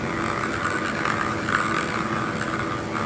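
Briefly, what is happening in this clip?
Ping pong ball rolling fast around the inside of an acrylic bowl, rattling and ticking over the metal electrode strips, with a steady hum underneath.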